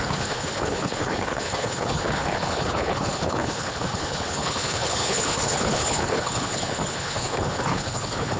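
Boeing CH-47 Chinook tandem-rotor helicopter running at close range as it hovers low and lifts off: a loud, steady rush of rotor chop from its two rotors with a constant high turbine whine from its twin turboshaft engines.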